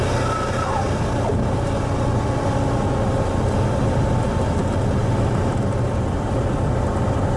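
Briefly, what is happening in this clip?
Cessna 175 Skylark's engine and propeller droning steadily, heard inside the cockpit on a night landing approach.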